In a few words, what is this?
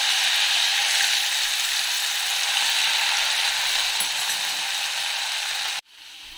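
deep frying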